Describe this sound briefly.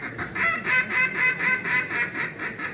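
Hand-blown mallard duck call sounding long runs of rapid, rhythmic quacks, broken by a few short pauses.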